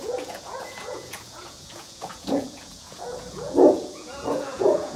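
Presa Canario (Canary mastiff) dogs in kennel runs barking: scattered short barks at first, then a quick run of louder barks from about two and a half seconds in, loudest near four seconds.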